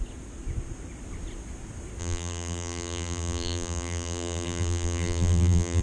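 FX Dreamline Compact Tactical .177 sub-12 ft-lb PCP air rifle firing a pellet near the end: one sharp, very short double crack, over low wind rumble and faint bird chirps.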